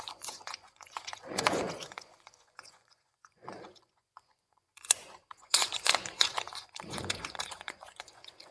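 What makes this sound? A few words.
monkey chewing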